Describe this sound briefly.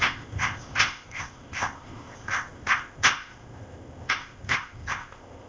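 Kitchen knife chopping vegetables on a cutting board.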